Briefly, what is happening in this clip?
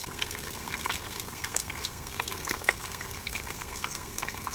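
Food sizzling on the stove: a steady crackle of many small pops.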